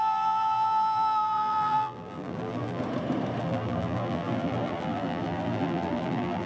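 A 7½-inch gauge live steam locomotive's chime whistle blows a steady chord of several notes, then cuts off about two seconds in. The locomotive then runs past on the rails with a steady rushing noise.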